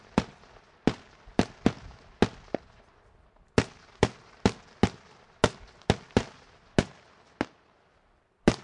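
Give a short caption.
Daytime aerial fireworks.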